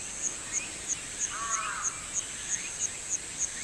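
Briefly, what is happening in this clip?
Countryside summer-morning ambience.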